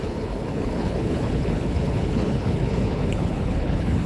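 Steady low road noise of a car driving at highway speed, heard from inside the cabin, growing slightly louder toward the end.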